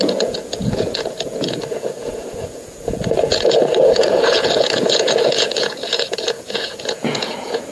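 Footsteps crunching through brush and snapping twigs, with twigs brushing and scraping; busier from about three seconds in.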